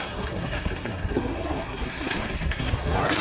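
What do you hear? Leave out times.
Wind buffeting a helmet-mounted action camera's microphone over the rumble and rattle of a mountain bike riding fast down a rough, rocky trail.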